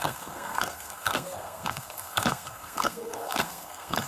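Footsteps at a steady walking pace, about two sharp steps a second, picked up by a police officer's body-worn camera.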